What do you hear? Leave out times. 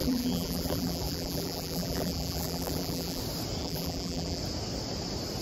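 Steady high-pitched chirring of insects, with faint rustles and snips of grass being cut by hand.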